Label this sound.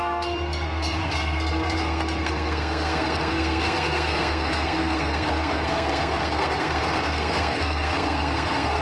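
train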